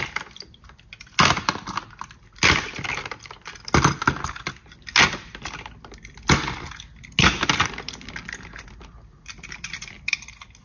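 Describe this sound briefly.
Hard plastic toy parts and a small toy car knocking and clacking as they are picked up and set down.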